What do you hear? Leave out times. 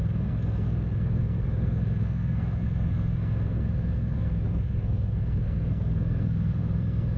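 A vehicle's engine and road noise as it drives along: a loud, steady low drone that holds its pitch, with a faint steady whine above it.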